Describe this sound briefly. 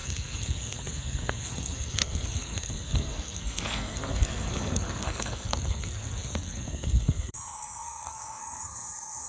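Wood campfire crackling, with scattered small clicks and a few louder pops, under a steady high insect drone.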